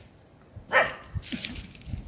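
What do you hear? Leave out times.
A dog barking repeatedly in short bouts.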